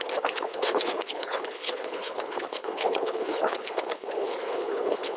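Broken ceramic tile shards clinking against each other as they are picked out of a plastic bowl and set down on cardboard, a steady run of light clicks.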